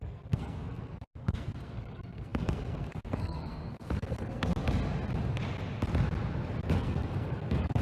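Several basketballs being dribbled on a gym floor, with irregular, overlapping bounces from different players.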